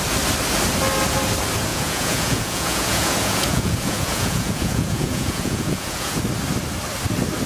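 Wind buffeting the camera's microphone: a steady, loud low rush with hiss above it. A short pitched sound is heard briefly about half a second in.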